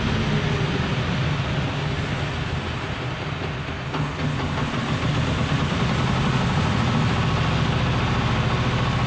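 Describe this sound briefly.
Single-cylinder diesel engine of a 1.5-ton forklift running, its speed rising and falling as the mast is lowered.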